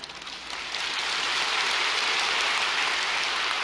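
Large congregation applauding. The clapping swells over the first second and then holds steady.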